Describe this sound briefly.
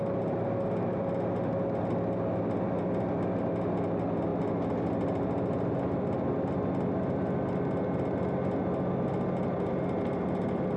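Inside a 2011 New Flyer D60LFR articulated bus moving at freeway speed: its Cummins ISL 8.9-litre diesel engine and Allison B500R six-speed automatic drivetrain run steadily under road and tyre noise. Several steady whining tones drift slowly in pitch.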